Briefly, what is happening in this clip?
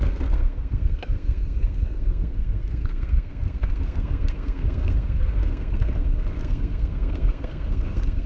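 Mountain bike running fast down a loose dirt trail: a constant low rumble of wind buffeting the on-bike camera's microphone, over tyres crunching on dirt and the bike rattling over bumps.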